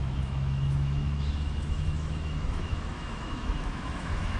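Low, steady engine hum that fades after about two and a half seconds, with a faint steady high-pitched tone behind it.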